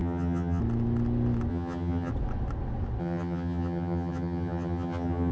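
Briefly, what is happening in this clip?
2023 Hyundai Elantra N's turbocharged 2.0-litre four-cylinder engine and exhaust under way, heard from inside the cabin, with scattered exhaust pops and crackles.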